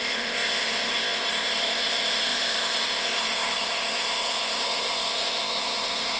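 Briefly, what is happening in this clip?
Hot-air heat gun running steadily: an even rush of blowing air over a constant motor hum, as it shrinks heat-shrink tubing.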